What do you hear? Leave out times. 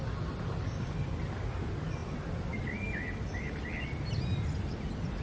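Small birds chirping in short, scattered phrases over a steady low outdoor rumble.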